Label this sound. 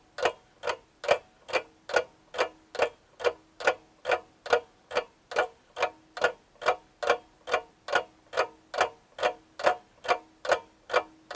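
clock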